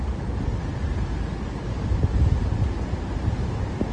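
Steady hiss of heavy rain and rushing floodwater, with vehicles driving through the deep water on the flooded road.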